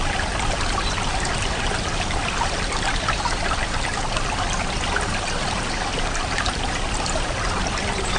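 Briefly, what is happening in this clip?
Steady rush of running water, like a stream, holding an even level throughout.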